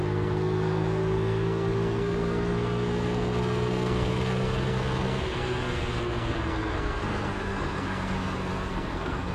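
A 50cc four-stroke Honda Monkey replica mini bike engine running under way. Its pitch climbs slowly, falls a little past halfway, then holds steady, and the sound cuts off abruptly near the end.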